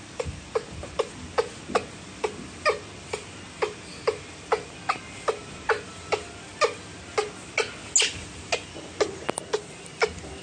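Baby long-tailed macaque crying with short, high calls over and over, about two or three a second, with one louder, shriller squeal about seven and a half seconds in. These are a lone infant's calls for its carer.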